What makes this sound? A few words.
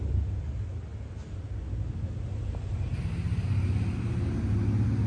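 car engine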